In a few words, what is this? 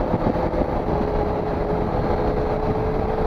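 motorcycle engine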